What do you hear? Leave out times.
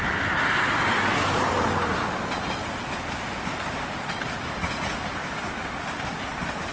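A train passing, its wheels clattering on the rails, over a steady rumble of traffic.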